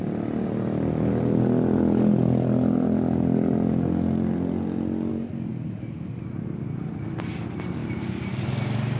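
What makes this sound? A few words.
motorcycle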